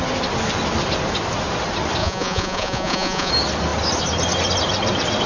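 Steady rain falling on leafy foliage, with scattered single drips. A bird chirps briefly about three seconds in, then gives a quick chattering call in the second half.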